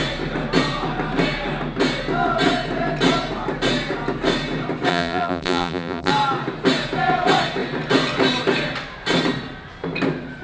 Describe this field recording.
Traditional temple festivals, Firecrackers